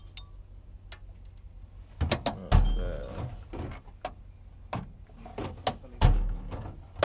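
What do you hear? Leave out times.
Rummaging through metal toolboxes.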